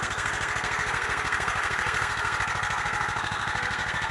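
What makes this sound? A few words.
go-kart engine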